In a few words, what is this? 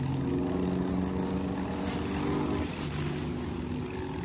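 vehicle engine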